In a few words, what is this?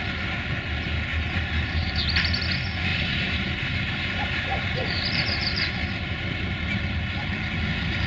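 locomotive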